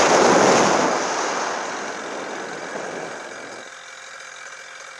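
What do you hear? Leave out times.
Air rushing over an action camera's microphone in paraglider flight, swelling and easing in gusts over a faint steady whine.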